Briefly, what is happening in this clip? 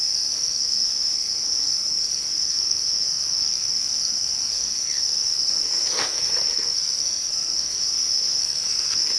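A chorus of insects making a steady high-pitched drone in the evening grassland.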